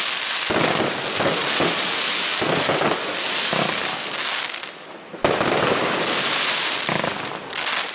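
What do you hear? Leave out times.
Aerial fireworks firing in a dense barrage of shell bursts and crackling stars.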